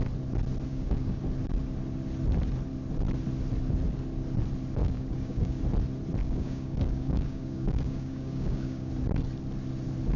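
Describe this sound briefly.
Motorboat engine running steadily at speed, its pitch holding even, with the hull knocking irregularly over the chop and wind noise on the microphone.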